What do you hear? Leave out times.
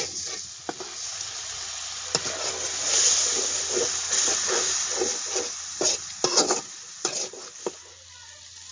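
A metal spatula stirring and scraping in a metal wok, in quick runs of sharp scrapes and taps, while curry masala fries and sizzles in oil.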